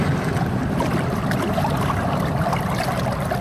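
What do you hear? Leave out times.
Seawater sloshing and gurgling in a rocky tide pool, heard with the microphone at the waterline.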